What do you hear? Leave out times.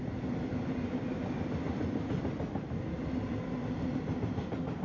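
A Class 66 diesel locomotive's two-stroke EMD engine running as it approaches and passes at speed.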